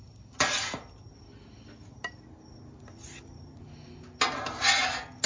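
Metal bench scraper scraping across the steel top of a flat-top griddle, scooping up fried rice: one short scrape about half a second in, then a run of longer scrapes near the end.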